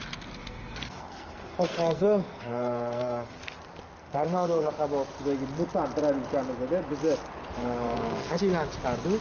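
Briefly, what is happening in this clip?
People talking, quieter than the close narration.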